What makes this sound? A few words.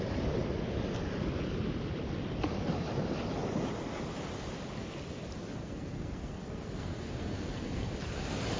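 ocean waves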